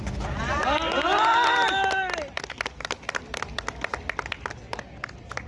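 Several voices at a kabaddi match shouting together, rising and falling in pitch for about two seconds, followed by quick, uneven hand clapping, several claps a second, which lasts almost to the end.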